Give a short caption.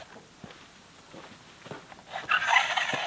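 A van's roof-rack awning being set up by hand: light clicks and knocks from its poles and fittings.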